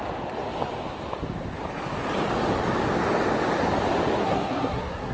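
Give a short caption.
Small waves breaking and washing up a sandy beach.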